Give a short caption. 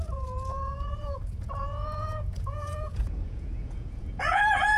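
Chickens leaving the coop: a few short pitched calls.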